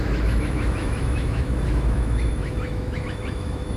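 Small birds chirping in the bushes: a scattered string of short, quick downward chirps, over a steady low rumble.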